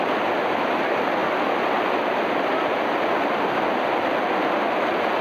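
River rapids rushing steadily over rocks and boulders: a loud, even rush of white water.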